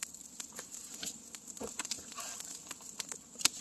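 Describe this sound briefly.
Wood campfire crackling, with irregular sharp pops and snaps throughout.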